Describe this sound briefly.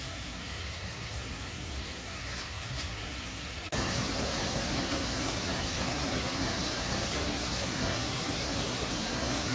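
Steady roar of a large waterfall in heavy flow, thundering into its pool.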